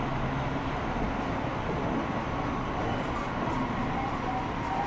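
Tsukuba Express TX1000 series electric train running between stations, heard from inside the car: a steady rumble of wheels on rail and traction motors. A low hum drops out about a second in.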